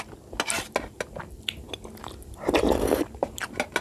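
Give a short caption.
Close-up wet chewing of rice and curry eaten by hand.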